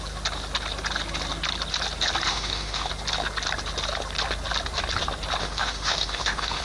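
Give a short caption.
A dense chorus of animal calls.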